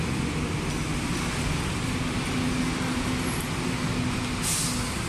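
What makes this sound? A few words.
traffic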